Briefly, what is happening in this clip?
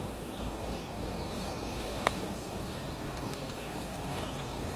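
Outdoor woodland ambience with small birds chirping over a steady low background hum. A few light clicks.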